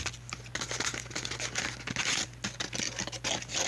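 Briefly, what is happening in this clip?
Clear plastic bag and paper card packaging crinkling and crackling as it is handled.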